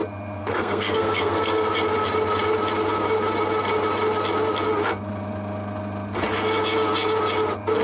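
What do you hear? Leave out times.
A drill press's motor hums steadily while a countersink cutter cuts into a metal bar in repeated spells of loud rasping, broken by short pauses where only the motor runs.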